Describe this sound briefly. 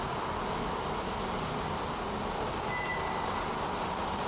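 Inclined elevator cab running along its sloping rail track, a steady mechanical rumble that slowly grows louder.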